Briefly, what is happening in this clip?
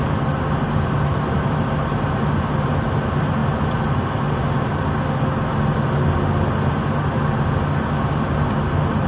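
Engine of a pile-driving rig running steadily, a constant low drone with no hammer blows.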